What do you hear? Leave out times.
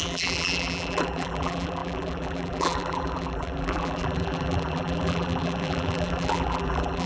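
Tennis balls struck with racquets and bouncing on a hard court during a doubles rally.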